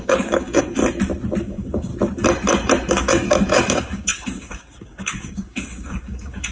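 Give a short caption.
Metal fork clicking and scraping against a small ceramic dish as a dumpling is cut up, with soft chewing.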